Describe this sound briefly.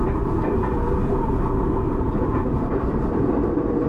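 Interior running sound of a Toei 6300 series subway car with Hitachi GTO-VVVF control, travelling steadily between stations: a dense rumble of wheels on rail with a few steady tones over it and scattered rail-joint clicks.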